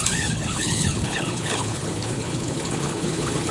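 Boat's engine running steadily, a low rumble with wind on the microphone and water noise over it.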